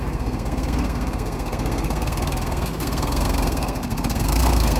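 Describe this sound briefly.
Mahindra 575 DI XP Plus tractor's diesel engine running while it hauls a trolley loaded with earth.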